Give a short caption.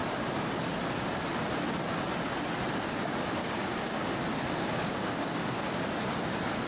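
River water rushing steadily over a small rocky cascade of whitewater rapids.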